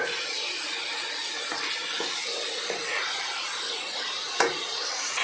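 Vegetables sizzling in a stainless steel pot while a wooden spatula stirs them: a steady hiss, with a knock of the spatula against the pot just after the start and a louder one about four and a half seconds in.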